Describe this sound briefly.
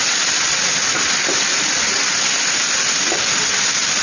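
Rohu (rui) fish steaks shallow-frying in hot oil in a kadai, a steady sizzle, with a few light clicks of the metal spatula and tongs on the pan as the pieces are turned.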